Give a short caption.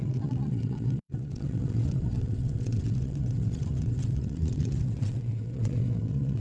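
Turboprop airliner's engines running with a steady low droning hum, heard from inside the passenger cabin as the aircraft moves along the runway.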